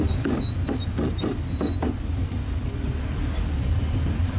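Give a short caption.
Cleaver chopping meat in quick, irregular runs of sharp knocks, stopping and starting.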